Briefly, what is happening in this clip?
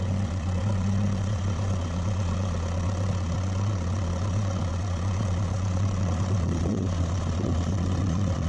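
Backhoe loader engine running steadily at a low, even pitch.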